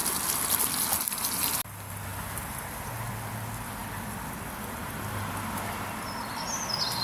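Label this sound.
road traffic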